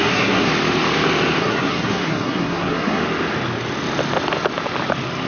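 Motor scooter traffic: small engines running with a steady hum under an even rush of road and wind noise, with a few light clicks a little after the middle.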